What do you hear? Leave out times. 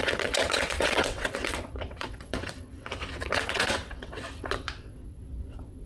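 Plastic snack bag crinkling in the hands as it is handled and torn open.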